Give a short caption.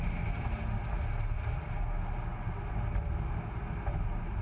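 2005 Ford F-150 FX4's 5.4-litre V8 exhaust through a Magnaflow muffler, heard right at the tailpipe while driving.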